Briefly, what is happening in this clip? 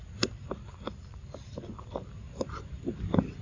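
Macaques moving about and handling one another at close range.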